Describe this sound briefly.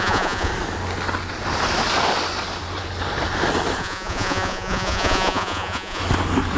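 Skis carving and scraping over packed snow through a series of turns, each turn a swell of hiss, with wind rushing over the camera microphone.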